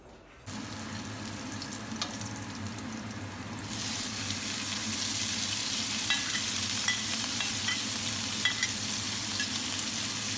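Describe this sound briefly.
Sliced chillies sizzling in a hot stainless-steel wok as they are stir-fried, with the spatula ticking and scraping against the metal now and then.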